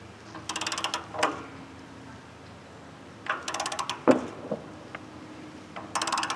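Ratchet of a torque wrench clicking rapidly in three short runs as it is worked on a band sawmill's blade-tension bolt, each run ending in a single sharp knock. The blade is being tightened.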